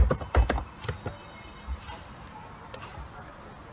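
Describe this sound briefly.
Typing on a computer keyboard.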